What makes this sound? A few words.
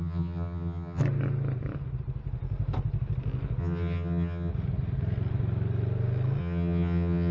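UTV engine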